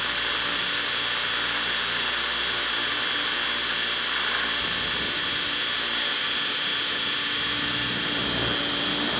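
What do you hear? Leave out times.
Radio-controlled helicopter's motor and rotor running steadily in flight, heard close up from a camera mounted on the helicopter itself, with a steady whine over the rotor noise.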